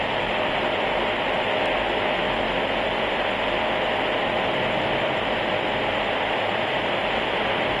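Onions, tomatoes and green chillies frying in oil in a pan: a steady, even sizzle.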